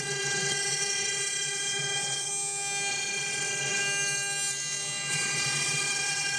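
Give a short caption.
TR-1325 four-head CNC router running with its rotary axes, the spindle motors giving a steady high whine of several stacked tones over the hiss of the bits cutting wood.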